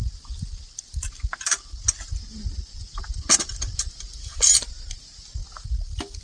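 Low, uneven rumble of wind on the microphone with a faint steady hiss, broken by a few sharp clicks and knocks, the loudest about three and a half and four and a half seconds in.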